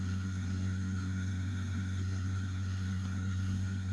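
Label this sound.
car engine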